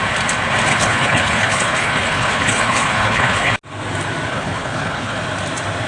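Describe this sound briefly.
Pot of instant noodles cooking on a gas stove: a steady hiss with faint crackling pops.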